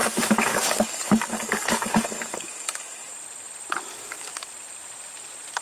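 A quick run of irregular knocks and rustles for about two and a half seconds as the caught tilapia is stowed away. After that only scattered single ticks remain over a steady high insect drone.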